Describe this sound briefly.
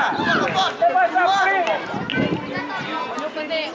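Several high-pitched voices shouting and calling out during football play, several overlapping.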